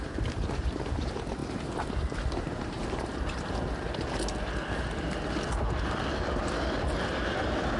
Soundscapes > Urban
Subway train passing under bridge
The recording is taken while walking with a large group of people over the top of a bridge outside that’s crossing over a subway track, while the subway train passes under. The microphone used is the one attached to the Samsung Galaxy 23. Almost the entire clip is dominated by the shuffling of walking footsteps. It was dry that day, yet the footsteps have this wet and sort of squishy sound. Likely due to the amount of people walking without talking. You can hear the vibrations in the metal tracks that the train is inbound, and these vibrations can be heard faintly after it has passed. The middle of the clip is taken over by the train passing by and pushing air aside in its path.